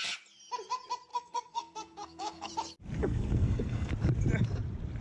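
A baby laughing: a run of short, quickly repeated giggling laughs that cuts off suddenly about three seconds in. Then wind rumbling on the microphone, with water washing against the bank.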